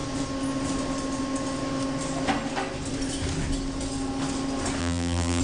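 Industrial shredder line running: a steady motor hum under continuous irregular clattering and knocking, with a sharper clack about two and a half seconds in.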